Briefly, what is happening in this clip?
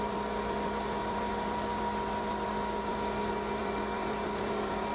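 Hensley Super Auger bulk feed trailer's hydraulically driven unloading auger running steadily during a timed unload.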